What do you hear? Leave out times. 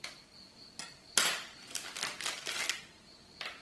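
Disposable wooden chopsticks and a plastic spoon being unwrapped and set down on a wooden table: scattered light knocks and clicks.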